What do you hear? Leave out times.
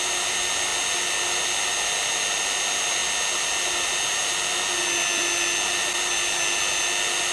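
High-speed rotary tool running steadily while it spins a length of ABS 3D-printing filament against a cracked ABS fairing. The friction melts the filament into the crack.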